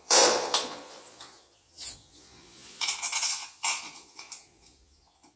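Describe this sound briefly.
Plastic outlet faceplate being handled and pushed into its wall box: light clicks and rustling.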